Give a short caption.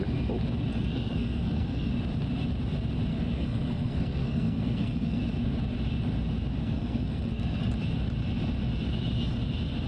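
Tokaido Shinkansen train running at speed, heard inside the passenger car: a steady, loud rumble of wheels on track, with a fainter high hiss above it.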